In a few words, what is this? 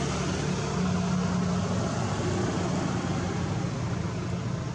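vehicle engine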